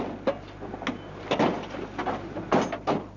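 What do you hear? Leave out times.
Car doors being opened and shut: a run of knocks and thumps.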